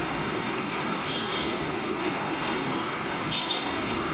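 Oil sizzling steadily in a large kadai as masala vadas deep-fry, with street traffic noise behind it.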